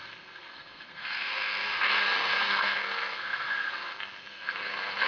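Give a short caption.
Pye R33 valve radio being tuned between stations: hiss of static from its loudspeaker that swells and fades as the dial moves, with faint steady tones under it and no station coming through clearly.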